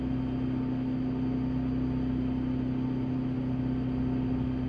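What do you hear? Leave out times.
Rotorway experimental helicopter's engine and rotor running steadily, heard inside the cockpit as a constant deep drone with a low hum.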